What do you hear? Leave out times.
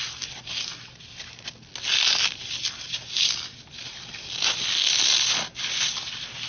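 Dry floral foam crushed and crumbled between the fingers: gritty crunching and crackling in irregular bursts.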